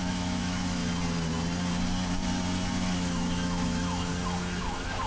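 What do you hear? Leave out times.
Honeybees buzzing around an opened hive: a steady, even hum.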